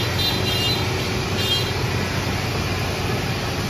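Diesel engine of a heavy construction machine running steadily under load during a lift, with a couple of faint high-pitched whines in the first two seconds.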